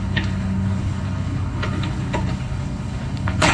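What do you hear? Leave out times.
Needle-nose pliers clicking and ticking against the short cotter pin and metal of a bicycle disc brake caliper as the pin is worked loose.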